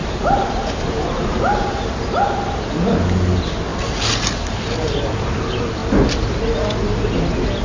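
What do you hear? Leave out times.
Outdoor bird calls: assorted small birds chirping.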